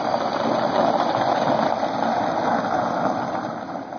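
Nissan Altima's tyres crunching over a gravel driveway as the car pulls away, a steady crackle that grows quieter near the end as the car moves off.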